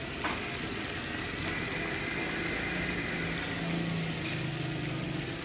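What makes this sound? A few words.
engine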